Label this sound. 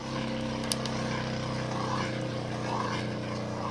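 engine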